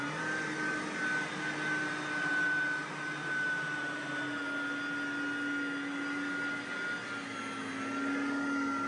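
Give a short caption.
Riccar R10S SupraLite upright vacuum cleaner running on carpet: a steady motor whine over a lower hum.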